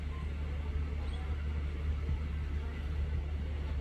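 Steady low hum and rumble of a train, heard at the open window of a railway coach.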